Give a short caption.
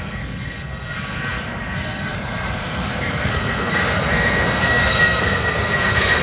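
Boeing 747-400 freighter's four jet engines on final approach, passing overhead.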